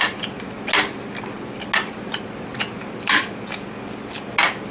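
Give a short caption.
Metal chopsticks clicking against a plastic food container, a plate and a pot while picking up pieces of beef.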